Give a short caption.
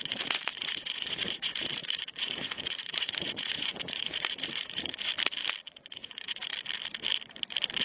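Mountain bike riding over a dirt and gravel trail.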